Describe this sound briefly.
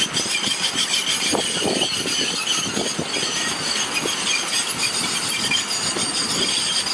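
Loaded sugarcane bins on a narrow-gauge cane railway rolling past. Their wheels give a steady high-pitched squeal over a rolling rumble, with irregular clacks and knocks from the wheels.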